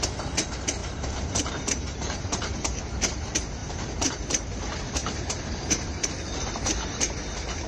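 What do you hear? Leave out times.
Bord na Móna narrow-gauge peat wagons rolling past on the track, a steady rumble with rapid irregular clicks and clatter from the wheels. It grows quieter as the train draws away.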